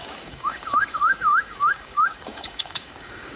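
Someone whistling: one rising note, then five short up-sweeping notes in quick succession.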